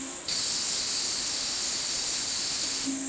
Factory sounds
machinery, mechanical, factory, industrial, hydraulics, machine, metal, field-recording, pneumatics